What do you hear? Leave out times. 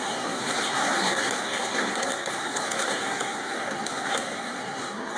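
Heavy hail hitting window glass: a dense, rapid clatter of countless small impacts over a steady rush.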